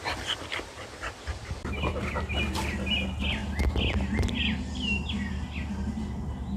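A quick run of short, high-pitched animal calls over about three seconds, faint, with a few sharp clicks among them.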